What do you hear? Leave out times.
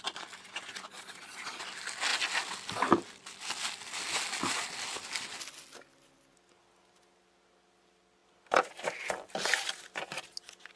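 Plastic bubble wrap and small cardboard boxes being unwrapped and handled: crinkling and rustling in irregular bursts, with a few quiet pauses.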